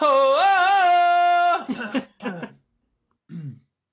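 A man's voice holding one loud vocal sound for about a second and a half, its pitch wavering, then two short throat-clearing coughs and a brief grunt near the end. These are the exaggerated throat-clearing noises of a singer fussing over his voice.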